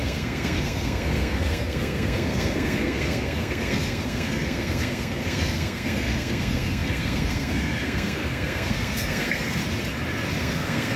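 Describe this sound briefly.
Intermodal freight train passing.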